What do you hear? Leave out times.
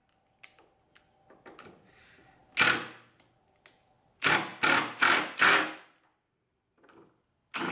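Cordless impact driver driving screws into wood in short bursts with pauses between.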